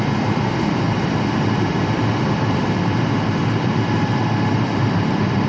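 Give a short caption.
A large engine running steadily, with a deep drone and a faint high whine over it.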